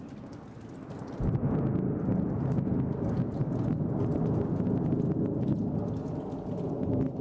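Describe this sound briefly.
Thunder rolling over steady rain after a nearby lightning flash.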